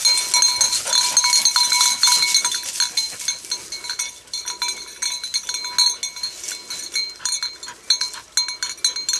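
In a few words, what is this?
dog bell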